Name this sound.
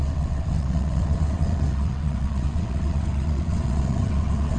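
car engine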